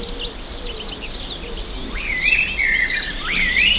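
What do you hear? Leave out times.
Birdsong chorus: many small birds chirping and trilling at once.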